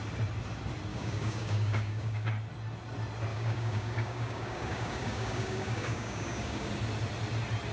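JR 103 series electric train pulling away from the platform and running past close by: a steady low hum of motors and wheels on the rails, with a few sharp clicks about one and a half to two and a half seconds in.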